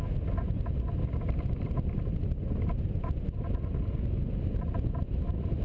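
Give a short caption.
Airflow over the glider in flight, heard as a loud, steady rush of wind buffeting the glider-mounted camera's microphone.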